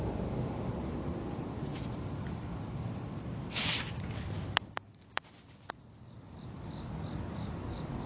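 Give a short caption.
Insects trilling steadily at one high pitch, over a low rumble of wind and handling noise.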